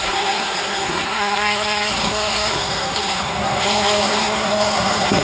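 DJI Phantom 2 quadcopter hovering close by, its four electric motors and propellers giving a steady buzz of several held pitches. A brief low thump comes near the end.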